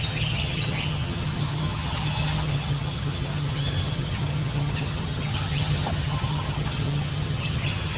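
Outdoor ambience: a steady low rumble with clusters of short, high chirping calls near the start, around the middle and near the end.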